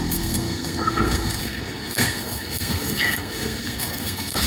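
Small laser-cut wooden parts of a DIY miniature kit being handled and fitted together: a few light clicks and taps, the sharpest about two seconds in.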